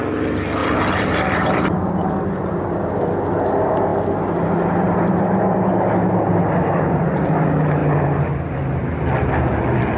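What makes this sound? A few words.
propeller aircraft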